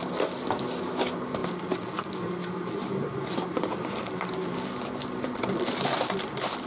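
Stiff cardboard folders and sheets being handled and shuffled: scattered light taps, rustles and card scraping against card, with a sharper tap about half a second in and a busier clatter near the end.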